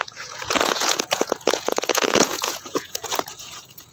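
Crackling, crunching rustle close to the microphone, in dense clusters of sharp clicks, loudest from about a half to three seconds in.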